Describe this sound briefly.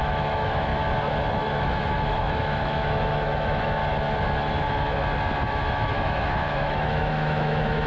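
Mariner outboard motor pushing a soft inflatable boat at speed, running steadily over a rush of wind and water.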